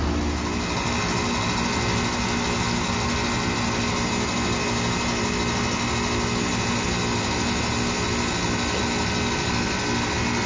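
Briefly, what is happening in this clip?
Heat pump outdoor units running in defrost.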